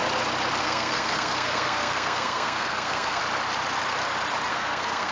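Narrowboat's diesel engine running steadily with a low hum, over the churn of water stirred by its propeller as the boat goes by.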